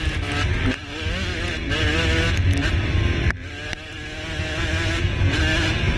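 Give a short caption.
Dirt bike engine heard from on the bike, revving up and falling back over and over as the rider accelerates, shifts and eases off.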